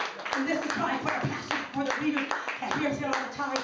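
Hands clapping in a steady rhythm, about two and a half claps a second, with voices going on over the clapping.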